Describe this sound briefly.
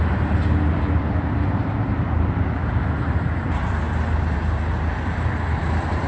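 Busy city street traffic.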